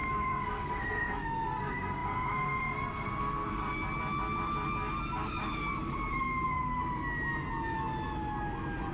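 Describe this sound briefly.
Fire engine's mechanical Q siren wailing, its pitch slowly rising and falling.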